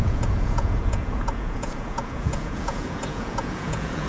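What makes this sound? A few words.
car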